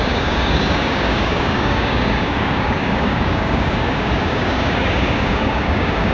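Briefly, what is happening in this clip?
Boeing 757-200 jet engines, Rolls-Royce RB211s, spooled up to takeoff power during the takeoff roll.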